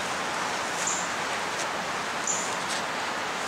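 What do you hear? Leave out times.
Outdoor ambience: a steady hiss of air and leaves.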